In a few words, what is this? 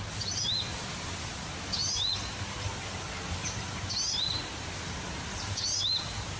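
bird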